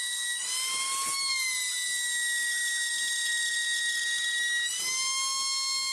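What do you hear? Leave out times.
High, steady whine of handheld electric power tools working wood.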